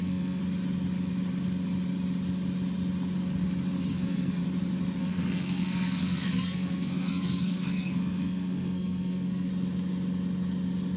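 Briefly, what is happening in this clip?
Boat engine running steadily, an even low drone with no change in speed.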